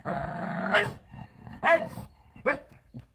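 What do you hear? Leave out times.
A dog growling at its own reflection in a mirror, long growls broken by short sharp barks.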